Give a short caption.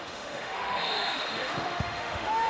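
Voices of many people chattering in a large hall.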